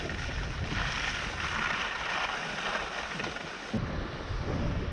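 Wind buffeting the microphone of a skier's action camera during a fast descent, with the hiss of skis running over groomed snow. About four seconds in the sound changes abruptly: the high hiss drops away and the low buffeting returns strongly.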